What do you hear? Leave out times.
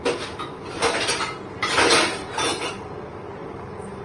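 A metal utensil clattering and scraping against a cooking pot.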